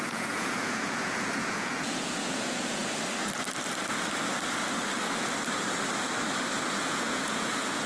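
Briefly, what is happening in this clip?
Surf breaking and washing in, with wind rumbling on the microphone.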